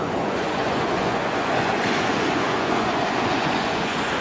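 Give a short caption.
Sea waves washing and breaking close by in a steady surge that swells and eases, with wind on the microphone.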